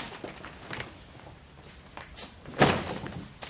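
Handling noise from a comforter set in a clear plastic bag being lifted off a stack of boxes and set on a table: light rustles and knocks, with one louder thump a little after two and a half seconds in.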